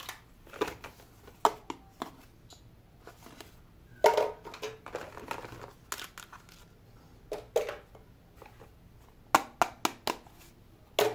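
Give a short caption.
Hands handling small plastic toys and their packaging: irregular crinkling and rustling with sharp clicks and knocks of hard plastic pieces.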